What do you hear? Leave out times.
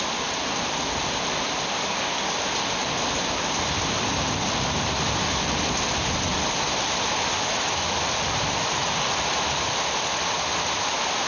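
Steady rain hissing throughout.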